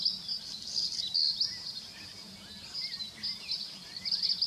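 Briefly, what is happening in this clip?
Songbird singing.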